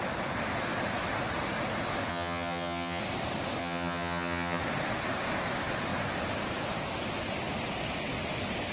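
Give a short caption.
A small waterfall pouring over a wide rock ledge into a river: a steady, unbroken rush of falling and churning water.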